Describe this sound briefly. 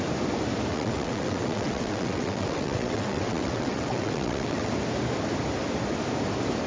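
Water rushing over small rocky cascades into a shallow stream pool: a steady, even roar of falling and churning water.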